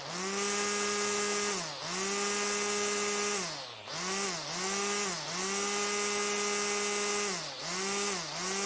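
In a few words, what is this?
small engine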